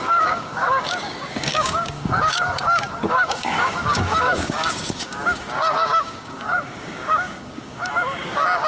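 Canada goose honking over and over in quick clusters of short calls as it struggles, hooked on a fishing line, with a few sharp knocks about two to three seconds in.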